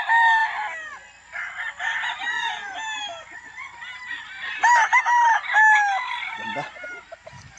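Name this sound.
rooster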